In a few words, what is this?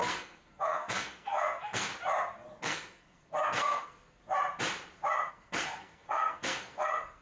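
dog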